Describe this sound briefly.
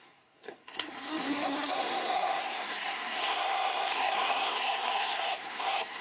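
Angle grinder with a cutting disc cutting through a steel connecting rod.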